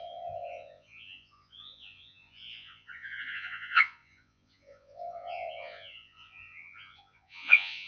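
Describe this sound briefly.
Female yellow-vented bulbul (trucukan) calling.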